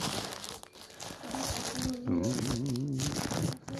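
Plastic packaging crinkling and rustling in irregular crackles as a small drone is pulled out of its wrapping by hand.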